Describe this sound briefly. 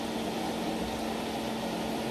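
Tilapia curry simmering in a frying pan on a gas stove, under a steady hum and hiss.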